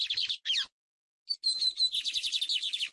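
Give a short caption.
Lined seedeater (Sporophila lineola) singing.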